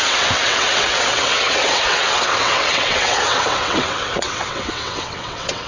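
Pork pieces dropped into hot oil in a metal pot, setting off a loud sizzle that starts suddenly and slowly dies down, with a few sharp clicks of the spatula against the pot as the meat is stirred.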